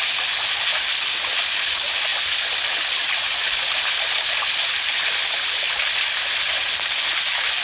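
Small waterfall whose thin streams fall off a rock ledge and splash into a shallow rock pool, giving a steady, even hiss.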